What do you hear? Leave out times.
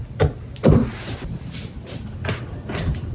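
Hands working soft slime.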